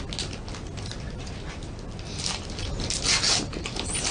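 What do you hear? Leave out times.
A Panini sticker packet wrapper being torn open and crinkled by hand: several short crackles of tearing and crumpling wrapper.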